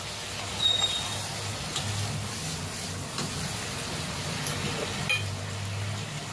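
Curry gravy cooking in a pan over a low steady hum, with a few sharp utensil clinks; the loudest comes about five seconds in.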